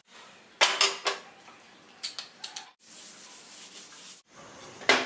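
Tissue paper rubbing over oiled cast-iron pans on a gas stove in several short scrapes, with pans clattering on the burner grate. The pans are being wiped down with oil after washing and heating.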